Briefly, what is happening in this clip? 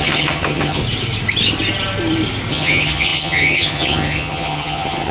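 White fantail pigeons flapping their wings and cooing as they crowd in and hop up onto hands to feed, with scattered high chirps.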